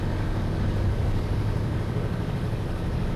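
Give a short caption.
1997 Isuzu Cubic city bus diesel engine, heard from inside the cabin, idling steadily.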